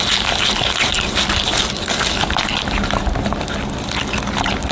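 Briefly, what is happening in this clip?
Balloon whisk with silicone-coated wires beating cream cheese and sugar in a glass bowl: fast wet squishing and scraping through the thick mixture, with many quick clicks as the wires hit the glass.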